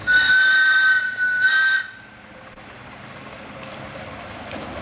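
Whistle of a 7¼-inch-gauge miniature steam locomotive sounding twice in quick succession at one steady pitch, a longer blast of about a second followed by a shorter one.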